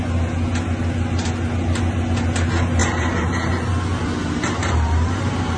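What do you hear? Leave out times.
Diesel engine of a hydraulic excavator running steadily under load as it works its way out of deep mud, with occasional sharp knocks and clanks.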